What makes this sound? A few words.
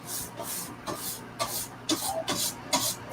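paint brush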